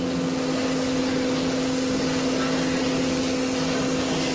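CNC router's 9 kW HSD air-cooled spindle running at speed while its bit engraves MDF: a steady tone over an even hiss of cutting.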